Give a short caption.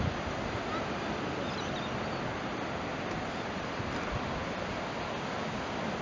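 Ocean surf breaking on a sandy beach, a steady rushing wash.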